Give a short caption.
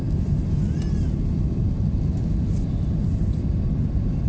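Boeing 767 cabin noise from a window seat: a steady rumble of engines and airflow on the approach.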